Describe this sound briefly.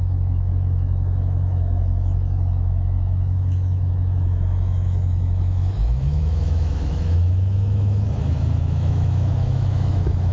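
2022 Dodge Durango SRT 392's 6.4-litre HEMI V8 running at a steady low drone through its Stainless Works exhaust while the truck cruises.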